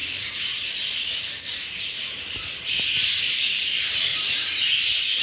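Budgerigars chirping and chattering in a dense, continuous wash of calls, louder from about two and a half seconds in.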